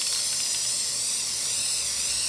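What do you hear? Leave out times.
Aerosol spray-paint can (Rust-Oleum American Accents) spraying onto canvas.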